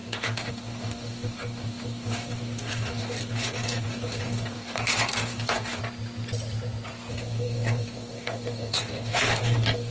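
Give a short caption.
Small clicks and taps of needle-nose pliers bending and handling thin steel wire on a workbench, with one sharp click late on, over a steady low hum.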